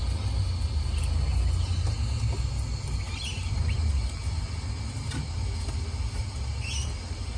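Outdoor ambience in a backyard duck pen: a steady low rumble with a few faint, short, high chirps scattered through it.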